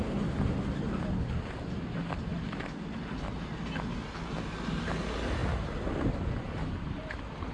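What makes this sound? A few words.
outdoor ambience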